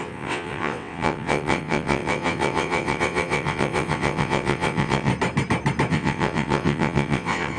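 Hydraulic rock breaker on a JCB 215LC excavator hammering rock in a rapid, even rhythm of about seven blows a second. The blows start about a second in and stop near the end.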